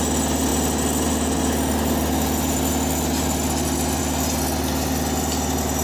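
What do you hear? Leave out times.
Engine-driven arch-sheet roll-forming machine on a truck running with a steady hum.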